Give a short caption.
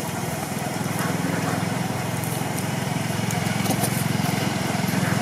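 An engine running steadily.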